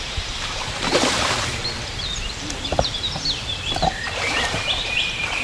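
Short high chirping calls from small animals, several in quick succession in the second half, with a brief rush of noise about a second in and a few light knocks.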